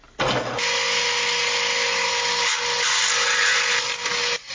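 Harbor Freight X2 mini mill drilling through an aluminum block with a 7/8-inch drill bit: a steady whine from the spindle over the hiss of the bit cutting and throwing chips. It starts abruptly about half a second in and cuts off near the end.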